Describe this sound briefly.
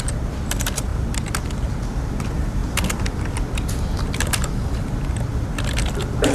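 Typing on a computer keyboard: irregular key clicks in short runs over a steady low hum.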